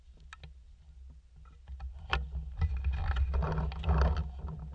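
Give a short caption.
Handling and movement noise from a gun-mounted camera: repeated bursts of rustling and scraping, with a few sharp pops or knocks, over a steady low rumble.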